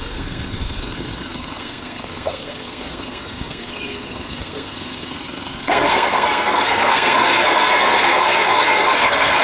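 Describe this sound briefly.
Hard plastic toy truck wheels rolling over rough concrete.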